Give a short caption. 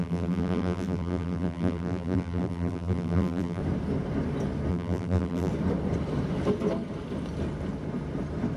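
Tracked mobile rock crusher running and crushing stone, a steady heavy rumble with continuous rock clatter. The diesel engine of a Volvo EC480 excavator loading stone into it runs underneath.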